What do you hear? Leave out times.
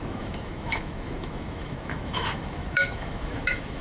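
Sharp clinks and clicks of hard objects knocking together at irregular intervals over a faint steady background.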